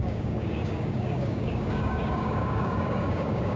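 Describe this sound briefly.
Fury 325, a Bolliger & Mabillard giga coaster, with its steel train running along the track: a loud, steady rumble of wheels on rails.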